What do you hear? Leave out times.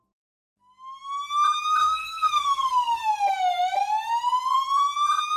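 Ambulance siren: a slow wail that rises, falls and rises again.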